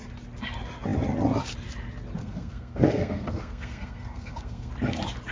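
Dog making three short, low, rough vocal sounds about two seconds apart, the first the longest, over a steady low hum.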